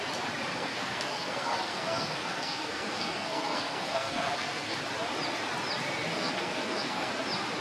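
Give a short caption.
Steady rain hissing on the forest canopy.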